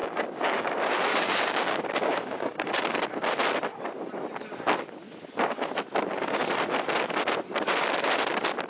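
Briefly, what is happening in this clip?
Wind buffeting the microphone: a loud, gusting noise that rises and falls, with a few brief lulls.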